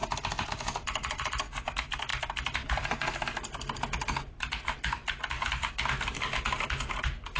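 Fast typing on a Keychron K4 mechanical keyboard with blue switches: a dense stream of sharp clicky keystrokes, with brief pauses about one and a half and four and a half seconds in, stopping just before the end.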